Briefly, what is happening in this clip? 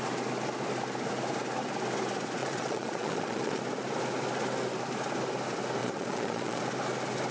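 RAF Westland Sea King search-and-rescue helicopter hovering low overhead: loud, steady rotor and twin turbine engine noise that does not change.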